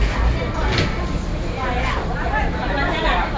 New Taipei City, Taiwan - SoundWalk